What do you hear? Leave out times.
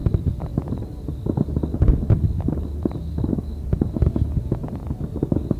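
Fireworks display: many shells and crackling stars bursting in quick succession, a dense run of pops and bangs.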